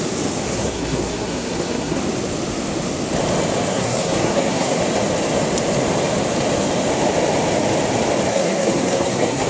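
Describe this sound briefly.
Rushing mountain stream.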